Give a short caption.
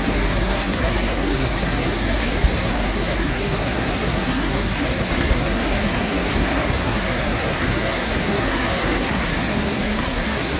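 Steady rain falling: an even hiss with a few faint ticks of drops.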